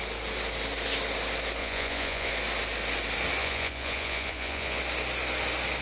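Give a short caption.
Electric high-pressure washer's motor and pump running steadily.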